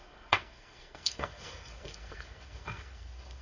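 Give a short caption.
Scattered light knocks and taps of a wooden picture frame being handled and set down on a counter, with footsteps, over a faint low hum.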